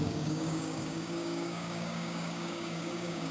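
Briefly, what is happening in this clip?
Light super stock pulling tractor's turbocharged diesel engine running flat out under load while pulling the sled.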